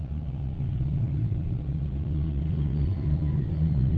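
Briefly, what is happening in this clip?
Motor scooters riding past close by, their engine rumble swelling as they approach and peaking as they pass, heard from inside a car.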